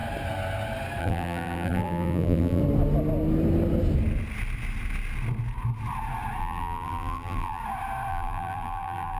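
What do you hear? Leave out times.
Nissan S13's turbocharged RB30DET straight-six drifting with its tyres skidding, the engine revving up and down as the throttle is worked through the corners.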